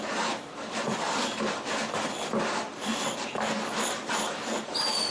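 Shoes stepping and shifting on a deflated car tire lying flat on its alloy wheel, with rubbing and several sharp knocks, and a short high squeak near the end. He is trying to push the tire bead loose from the rim with his weight.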